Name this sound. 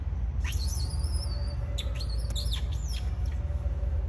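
animal call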